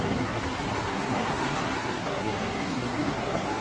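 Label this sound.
river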